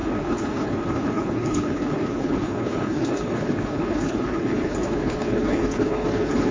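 Scattered faint computer mouse clicks, about a dozen and many in quick pairs, over a steady background hiss and hum.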